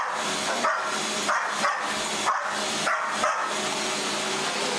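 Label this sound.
dog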